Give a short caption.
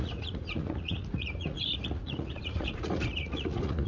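A brood of young Wyandotte chicks peeping continuously, many short high chirps overlapping, with scattered soft knocks and rustles among them.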